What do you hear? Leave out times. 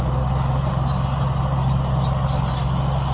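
Heavy construction machine's diesel engine running steadily.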